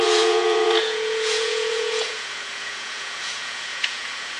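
Cordless phone handset sounding a steady two-tone dial tone for about a second, then a single steady tone for about another second, then a faint click about four seconds in. The phone is working on its newly built replacement nickel-metal hydride battery pack.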